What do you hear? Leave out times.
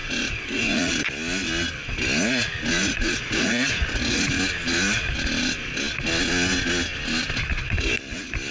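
Dirt bike engine revving up and falling back over and over as the throttle is opened and rolled off while riding, with scattered knocks and rattles.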